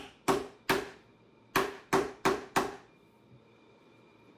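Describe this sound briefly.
Hammer nailing a metal seat strainer down onto a saddle tree: two light taps.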